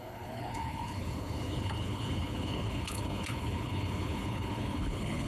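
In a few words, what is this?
inducer motor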